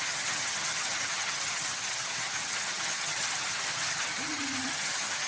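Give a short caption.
Heavy rain falling steadily on paving stones, an unbroken hiss of pouring water.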